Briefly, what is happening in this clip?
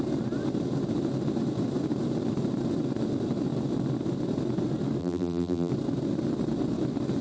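Steady cabin noise of a Lockheed L-1011 TriStar airliner in flight, heard from inside the cabin: an even, unbroken rumble of its engines and the airflow over the fuselage.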